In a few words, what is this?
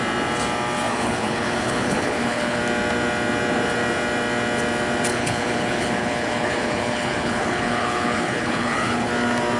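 body impact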